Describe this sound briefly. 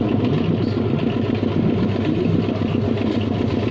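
Engine or motor running steadily with a fast, even pulse.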